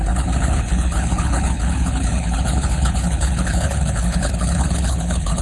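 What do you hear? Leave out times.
Supercharged small-block Chevy 350 V8 with an 8-71 blower, running at a steady idle after a cold start.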